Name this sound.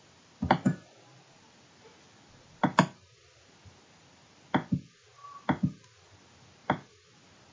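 animal call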